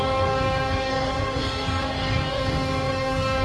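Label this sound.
boat horn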